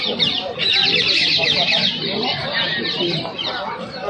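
A flock of birds chattering, many short chirps overlapping at once, thickest in the first half and thinning toward the end, over a murmur of distant voices.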